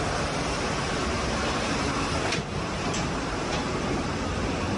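Rolling suitcase wheels rumbling steadily along a metal gangway floor, with a few light clicks partway through.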